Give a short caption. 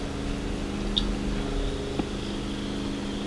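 Jet ski engine idling steadily, a low even hum.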